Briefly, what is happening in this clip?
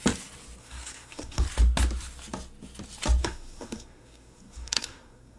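Hands handling a GSA coin box: a cardboard sleeve slides off, the hinged box is opened and a hard plastic coin holder is lifted out.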